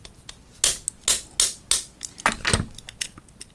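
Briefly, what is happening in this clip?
Small mallet tapping a hand-filed bump key seated in a Master Lock laminated padlock: about ten sharp metallic taps at uneven intervals, with light rattling of the key and lock between them.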